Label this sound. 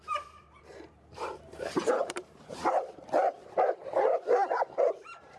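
dog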